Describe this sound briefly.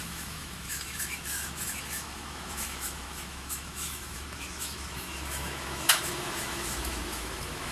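Light metallic clicks and taps of small parts being fitted by hand into a diesel injection pump.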